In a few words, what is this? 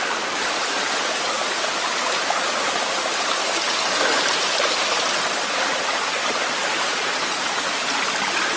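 stream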